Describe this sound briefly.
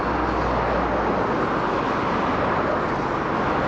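GWR King class four-cylinder 4-6-0 steam locomotive No. 6024 King Edward I working hard at speed, running past close by with a steady, heavy rumble.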